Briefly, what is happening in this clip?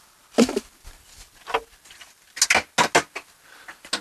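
Knocks and clunks of a plastic rain-barrel lid being handled.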